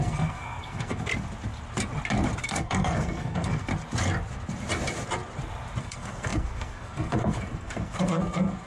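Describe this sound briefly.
Irregular knocks, clicks and scraping as an exhaust fan's duct pipe is handled and fitted into place by hand.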